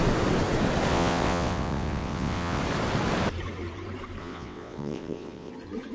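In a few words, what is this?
ocean surf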